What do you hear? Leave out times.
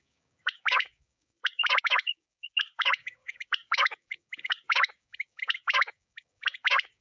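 Common quail calls from a recorded hunting lure.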